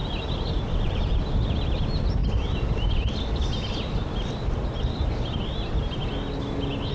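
Small songbirds chirping and twittering continuously, many short quick calls, over a steady low urban background rumble.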